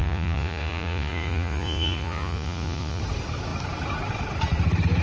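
Heavy diesel truck engine running with a low rumble, growing louder with a pulsing throb near the end.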